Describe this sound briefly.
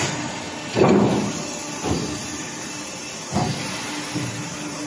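Transformer corrugated fin forming line running: a steady machine hum broken by irregular knocks and clunks as the steel strip feeds through.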